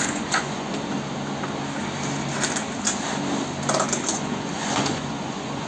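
Scattered small clicks, taps and light rustling from a full-face respirator being pulled on and its straps adjusted, with the protective suit's fabric rustling, over a faint steady hum.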